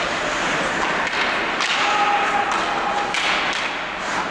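Ice hockey play on an indoor rink: a steady din of skates and arena noise with a scattering of sharp knocks and thuds from the puck, sticks and boards.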